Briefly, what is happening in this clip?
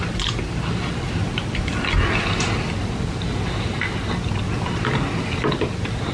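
Close-miked chewing of steak and french fries.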